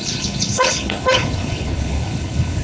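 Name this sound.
car horn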